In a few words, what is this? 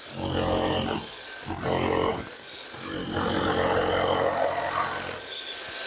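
power tool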